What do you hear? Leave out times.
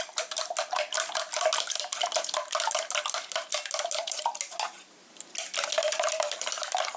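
Eggs being beaten fast with wooden chopsticks in a stainless steel mixing bowl: a rapid, continuous clatter of the chopsticks against the steel, with the bowl ringing.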